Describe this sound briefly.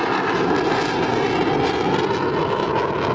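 Jet noise from an F/A-18 fighter's twin engines as it flies its display: a loud, continuous rush.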